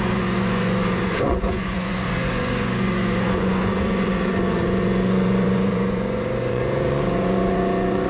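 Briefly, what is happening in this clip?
Lamborghini Huracán STO's naturally aspirated V10, heard from inside the cabin, pulling through the gears.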